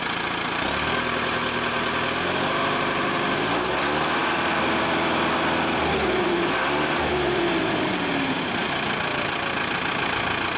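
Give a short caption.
John Deere 6430's turbocharged four-cylinder diesel (JD 4045) running as the tractor drives.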